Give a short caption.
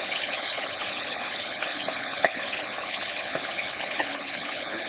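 Marinated fish steaks sizzling in hot oil in an iron kadai: a steady frying hiss, broken by three sharp oil pops.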